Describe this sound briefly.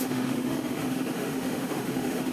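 A high-carbon steel knife blade being ground on electric grinders.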